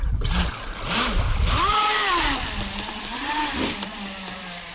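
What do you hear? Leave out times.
Pro Boat River Jet 23 RC jet boat running on a 4S LiPo, its electric motor and water jet whining up and down in pitch as the throttle is worked.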